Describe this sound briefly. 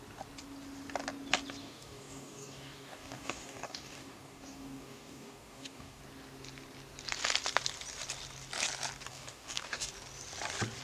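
A dog playing with a small plastic pot, knocking and rustling it.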